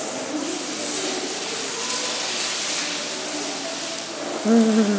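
Garden hose spraying water onto an African elephant's wet hide, a steady hiss. Near the end comes a short, loud pitched sound that falls in pitch.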